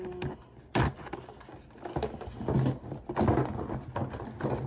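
Small cosmetic containers and a storage bin being handled: a sharp knock about a second in, then a run of clicking and clattering as the jars are moved.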